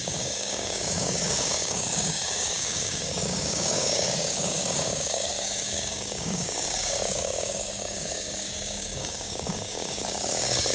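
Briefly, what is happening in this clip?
A click.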